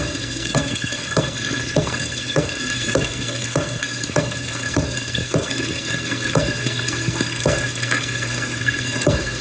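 A fingertip tapping on a glass saucepan lid in a steady rhythm, about three taps every two seconds, over the steady hiss and low hum of the pan heating on a gas hob. No kernels pop yet.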